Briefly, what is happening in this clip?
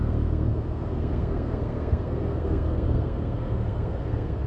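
Honda Click 125i scooter's single-cylinder engine running under way, with wind and road noise on the microphone.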